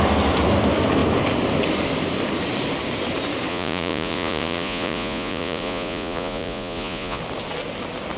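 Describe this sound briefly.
Steady rain falling, an even hiss with a low rumble underneath.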